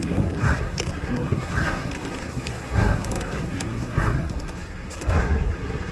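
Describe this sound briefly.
Mountain bike descending a rough dirt trail at race speed: tyres on dirt, wind on the mic, and the chain and frame rattling and knocking over bumps.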